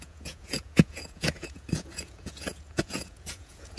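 Irregular sharp clicks and knocks, a few a second, as stones and soil are dug through and scraped by hand in a small pit.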